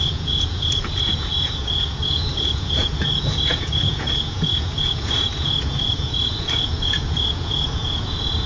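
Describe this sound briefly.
Crickets chirping in a steady, evenly pulsed train.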